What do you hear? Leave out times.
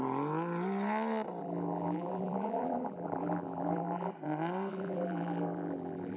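A 4x4 SUV's engine revving up and down over and over as it churns through soft dune sand.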